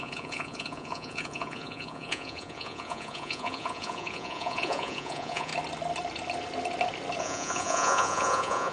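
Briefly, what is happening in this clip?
Keurig single-serve coffee maker brewing, a stream of coffee pouring into a glass mason jar.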